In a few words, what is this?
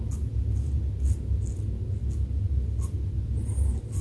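safety razor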